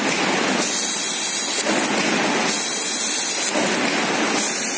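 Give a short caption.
Automatic PP woven bag cutting and sewing machine running.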